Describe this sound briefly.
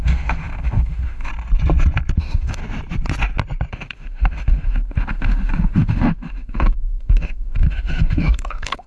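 Knocking and scraping handling noise as an action camera on a kayak is swung about and plunged into the sea, over wind and water noise.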